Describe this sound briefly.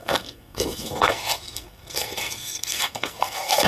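A sheet of A4 paper being folded and creased by hand into a paper airplane: irregular rustling and short, sharp crinkles as the folds are pressed flat.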